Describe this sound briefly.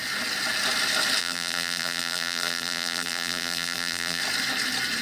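Small yellow plastic DC gear motors whirring as they drive the wheels under PID control, their speed following the tilt of a hand-held sensor.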